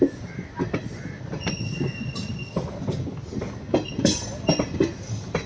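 Passenger train's wheels rolling slowly over points and curved track: irregular clacks and knocks at the rail joints, with a high wheel squeal for about a second, a little past one and a half seconds in, and a sharp loud clack near four and a half seconds in.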